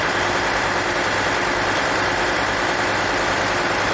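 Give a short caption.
Engine running steadily.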